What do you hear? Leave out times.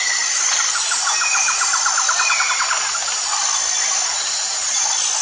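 Forest ambience.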